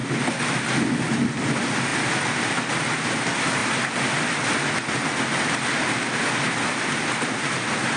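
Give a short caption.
Heavy hailstorm: hailstones pelting down in a loud, steady, dense din.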